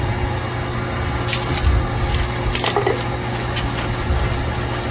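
Hands working shampoo lather into a wet Jindo's fur, with a few short wet squishes over a steady low hum.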